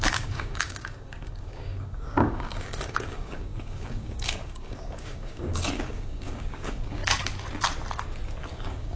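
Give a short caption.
Two people eating fuchka (panipuri) fast: crisp puffed shells cracked and bitten, with irregular crunches and chewing, the shells filled with spiced potato and dipped in tamarind water.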